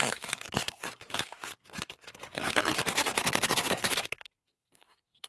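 A ball of crumpled paper scrunched and squeezed right up against a microphone: dense, rapid crackling with a short break about one and a half seconds in, stopping about four and a half seconds in.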